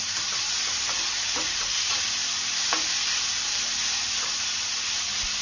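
Finely chopped onions sizzling steadily in hot oil in a stainless steel frying pan, being sautéed until soft, while a spoon stirs them with a few light scrapes against the pan.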